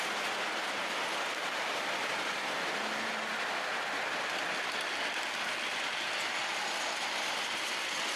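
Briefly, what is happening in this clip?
Lionel tinplate toy train running on three-rail metal track: a steady, loud rolling rattle of metal wheels on the rails.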